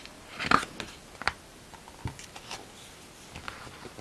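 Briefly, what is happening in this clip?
Photobook pages being handled and turned by hand: faint scattered rustles and light taps of paper.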